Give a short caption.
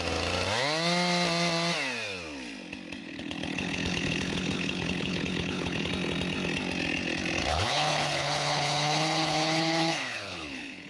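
Stihl two-stroke chainsaw bucking logs: the engine revs up to full throttle for each cut and drops back toward idle between cuts, several times over. During the longest cut the high pitch wavers as the chain bites into the wood.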